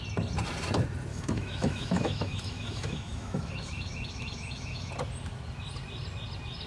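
A bird chirping in quick repeated series of short high notes, with a few light knocks and clunks in the first half from someone handling things inside a boat's hull.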